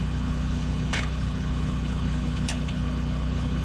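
A portable generator's engine running with a steady hum, with two sharp clicks, one a little after a second in and another about a second and a half later.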